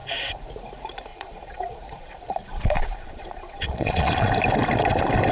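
Underwater sound around a diver: a quiet stretch broken by one sharp knock about two and a half seconds in, then a rumble of the diver's exhaled bubbles from about three and a half seconds in.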